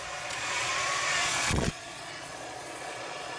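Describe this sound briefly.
Handheld hair dryer running steadily, blowing wet acrylic paint across a canvas to spread it in a Dutch pour.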